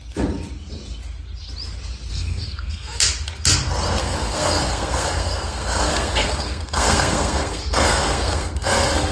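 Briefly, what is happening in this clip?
Match heads flaring one after another along a matchstick chain fuse, giving a steady crackling fizz.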